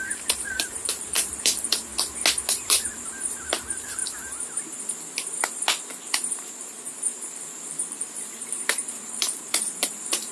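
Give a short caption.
Bamboo sticks being handled against a mud wall.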